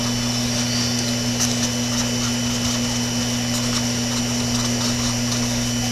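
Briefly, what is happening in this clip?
Steady low electrical hum.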